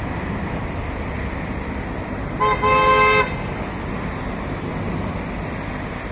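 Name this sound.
bus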